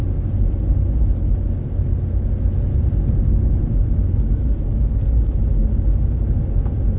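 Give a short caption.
Car's engine and tyre noise on the road, heard from inside the cabin while driving: a steady low rumble.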